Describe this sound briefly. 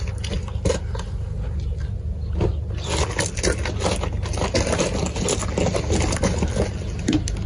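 Small metal clicks and rustling of gloved hands fitting a washer and circlip onto a chainsaw's crankshaft at the clutch drum.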